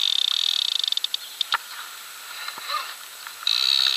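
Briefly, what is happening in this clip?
Spinning reel clicking and buzzing in short bursts while a hooked wels catfish is played on the line, with faint water lapping and splashing around the boat.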